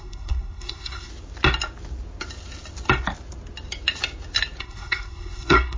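Cooked, peeled shrimp tipped from a plastic container into a glass bowl of cocktail sauce: soft wet plops and scattered small clicks, with three sharper knocks about 1.5, 2.9 and 5.5 seconds in.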